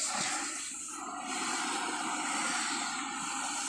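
Wok cooking over a high-pressure gas burner: the burner runs with a steady rushing noise, mixed with frying in the wok. There are a few short scrapes or knocks in the first second.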